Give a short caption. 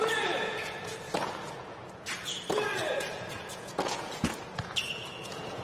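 Tennis rally on an indoor hard court: a serve.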